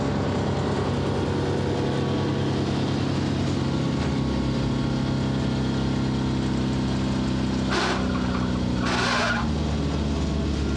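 Vermeer BC1000 wood chipper's engine running steadily; between about seven and a half and nine and a half seconds in its pitch drops, with two short noisy bursts, as the controls are worked.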